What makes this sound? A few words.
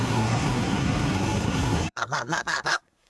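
snowmobile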